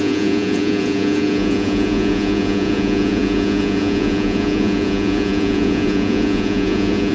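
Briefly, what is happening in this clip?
Drill press running steadily with a constant motor hum, its twist drill cutting a bolt hole into a thick metal plate.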